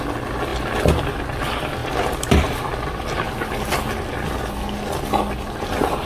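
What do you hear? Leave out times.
A plastic spatula stirring a pot of simmering eru greens, giving a few soft knocks against the pot.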